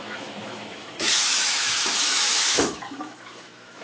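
Water running from a bathroom tap for about a second and a half, turned on and off abruptly.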